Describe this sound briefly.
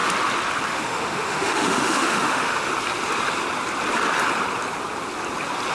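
Sea waves washing in.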